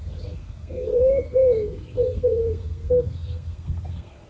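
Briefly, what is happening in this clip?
A pigeon cooing one phrase of about five low notes, with faint high chirps of small birds around it.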